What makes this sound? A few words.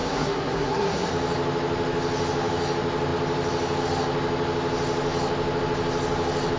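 lathe filing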